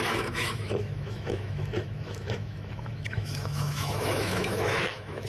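Metal spoon scraping and scooping through thick, fluffy freezer frost: a rough scrape at the start, a string of sharp crunches about two a second, then a longer scrape that builds and stops abruptly about four and a half seconds in, with a low steady hum underneath.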